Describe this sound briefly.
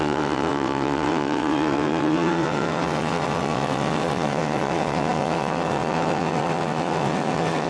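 Single-engine propeller aircraft engine heard from inside the cockpit of a Zodiac light plane, throttled up for takeoff.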